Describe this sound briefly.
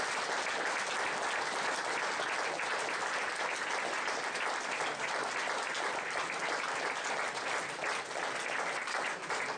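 Audience applauding in a hall.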